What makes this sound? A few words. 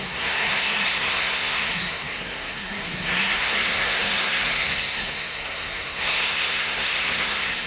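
steam locomotive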